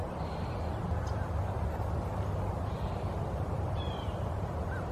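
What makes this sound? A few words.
birds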